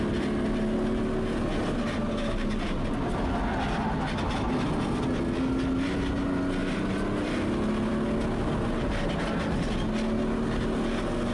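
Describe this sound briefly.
BMW E36 coupe's engine heard from inside the cabin under hard track driving. The engine note repeatedly climbs with the revs and drops back at each gear change or lift, over steady road and wind noise.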